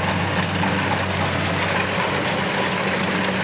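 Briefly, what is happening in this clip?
Kubota DC70 rice combine harvester's diesel engine running at a steady speed while the machine cuts rice, a constant low hum with no change in pitch.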